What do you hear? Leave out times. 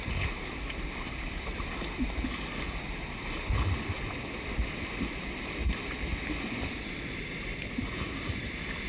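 Small waterfall pouring over boulders into a pool: a steady rush of water heard from right at the pool's surface, with water lapping and splashing close by. A few sharp knocks stand out.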